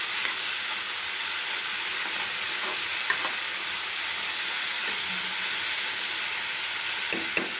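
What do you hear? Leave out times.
Diced potatoes, tomatoes, onions, green chillies and prawns sizzling in hot oil in a kadai while a spatula stirs them. The hiss holds steady throughout.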